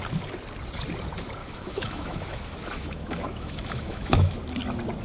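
Sea kayak being paddled across calm sea: paddle blades dipping and splashing, water dripping, with scattered small splashes and a louder low thump about four seconds in.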